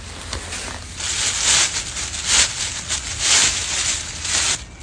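Thin plastic shopping bags crinkling and rustling as they are handled and untied, in a run of short bursts.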